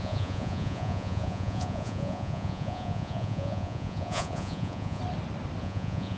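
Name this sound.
outdoor ambience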